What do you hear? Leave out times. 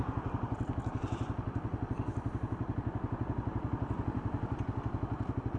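Motorcycle engine and exhaust running steadily at low revs, a rapid, even pulsing that holds its pace throughout.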